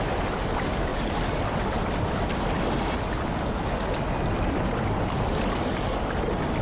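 Steady rush of water at a spillway: an even hiss with a few faint clicks scattered through it.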